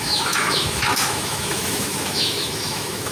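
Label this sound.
bird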